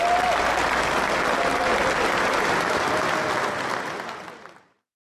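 A large audience applauding steadily, then fading out and cutting off about four and a half seconds in.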